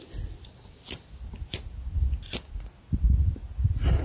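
Three sharp clicks, spaced a little under a second apart, with low rumbling from the phone's microphone being handled and buffeted while walking.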